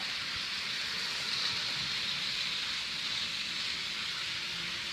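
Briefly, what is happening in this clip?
Several N-scale model trains running on a layout, a steady high whir of small motors and wheels on rail.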